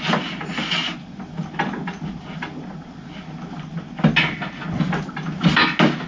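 Hands routing cables behind a desk: rubbing and light scattered knocks and clicks, with sharper knocks about four and five and a half seconds in.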